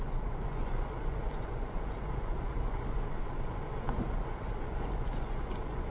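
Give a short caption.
Four-by-four's engine running loud and steady as it drives down a rutted dirt lane, with a few faint knocks.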